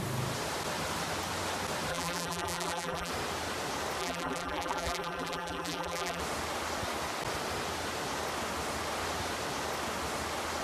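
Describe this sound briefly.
Steady hiss of falling rain with a faint low hum beneath it.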